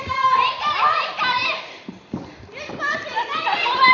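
High-pitched voices shouting and calling out, several at once, with long-held calls in the first half and more after a short lull.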